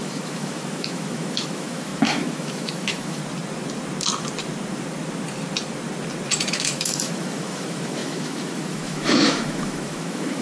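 Small metal parts clicking and clinking as they are handled over a concrete floor, with a quick run of metallic jingles about two-thirds of the way through and one louder short rustling thump near the end.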